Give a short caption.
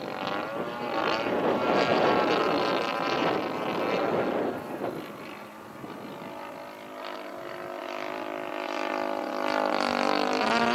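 Single-cylinder two-stroke DLE 30 gas engine of a 72-inch Extra 330SC RC aerobatic plane in flight.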